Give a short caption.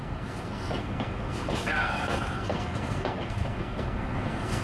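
Electric commuter train running on the rails, heard from inside the car.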